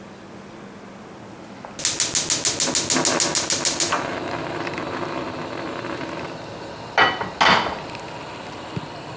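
Gas stove burner's igniter clicking fast, about seven clicks a second for two seconds, until the burner catches and settles into a soft steady hiss of burning gas. Near the end a metal frying pan is set down on the burner grate with two clanks, the second the louder.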